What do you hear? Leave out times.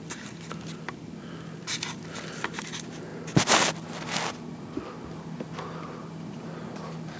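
Knife cutting through a flour-tortilla chicken wrap on a plate: irregular scrapes and crunches, with a few sharper knocks.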